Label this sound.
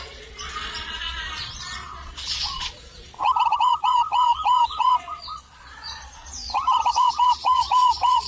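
zebra dove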